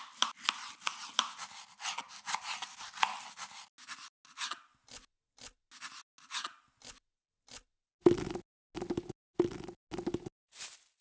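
Kitchen knife slicing through cucumber onto a wooden cutting board: a quick run of chopping strokes, about three or four a second, then sparser single cuts. Near the end come about five louder, heavier knocks.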